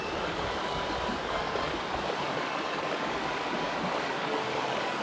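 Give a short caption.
A stream running, a steady rush of flowing water.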